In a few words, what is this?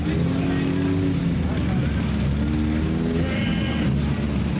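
race car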